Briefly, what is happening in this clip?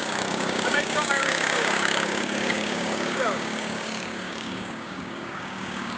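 Small go-kart engines buzzing steadily as several karts lap the track, one driving close past, with indistinct voices talking in the background.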